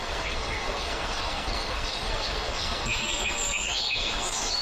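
Steady background hiss of outdoor ambience with scattered short, high bird chirps, including a quick run of several about three seconds in.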